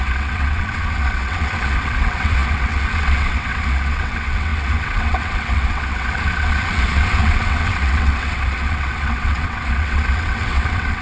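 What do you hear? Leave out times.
Honda Transalp V-twin motorcycle engine running as the bike rides along, with heavy wind rumble on the camera microphone.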